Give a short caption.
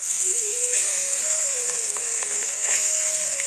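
Bhetki (barramundi) fish steaks frying in hot oil in an iron kadai.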